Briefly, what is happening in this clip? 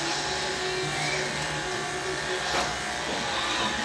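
Electric hair clippers buzzing steadily as they are run over a man's own closely cropped head, cutting his hair.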